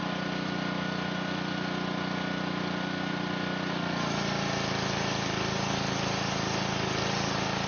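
Gas pressure washer engine running steadily. About three and a half seconds in, the wand is triggered and a loud hiss of water and sand blasting from the sandblaster nozzle starts abruptly and keeps on.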